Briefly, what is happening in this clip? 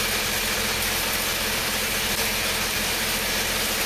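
A steady engine drone, like an engine-driven welding machine running, with the hiss and crackle of a stick-welding arc on a steel pipe joint over it.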